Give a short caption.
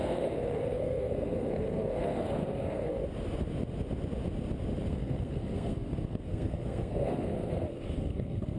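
Wind rushing over an action camera's microphone in paraglider flight.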